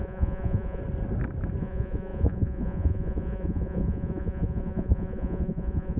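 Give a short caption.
Steady wind noise on the microphone and low rumble from a camera riding along a paved path.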